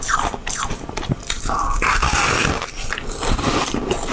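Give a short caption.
Biting and chewing a slab of frozen milk ice: a dense run of crisp crunching and crackling, with a few louder bites that snap off chunks.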